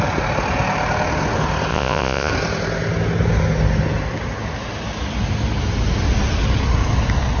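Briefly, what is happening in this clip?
Road vehicles on the move.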